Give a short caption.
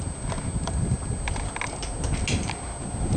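2004 Suzuki GSX-R600's inline-four engine idling with a rough, even pulse.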